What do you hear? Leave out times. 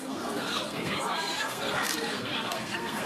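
Crowd chatter: many people talking at once, voices overlapping into a steady murmur with no single speaker standing out.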